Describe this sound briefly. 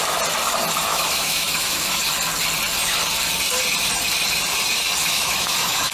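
Water from a hose running and splashing over a dog's wet coat and onto a tiled floor, a steady hiss.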